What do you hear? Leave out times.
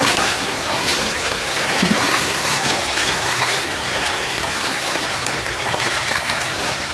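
Small river waves lapping and splashing.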